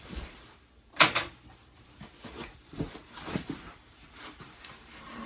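A person moving about in a small room: footsteps, rustling and small knocks, with one sharp clack about a second in, the loudest sound.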